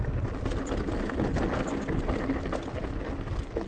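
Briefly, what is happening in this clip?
Mountain bike riding down a rough trail: steady wind rush on the microphone, with tyres rumbling and the bike rattling and knocking over rocks and roots.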